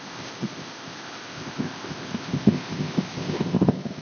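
Wind buffeting the microphone: an irregular, gusty rumble that grows stronger in the second half.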